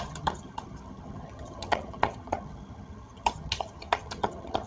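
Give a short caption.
Keyboard typing: irregular sharp key clicks in small clusters, over a low steady hum.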